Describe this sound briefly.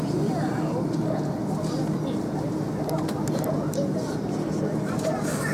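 Steady running noise inside a moving passenger train: a constant low hum with wheel and track rumble, overlaid by indistinct passenger conversation.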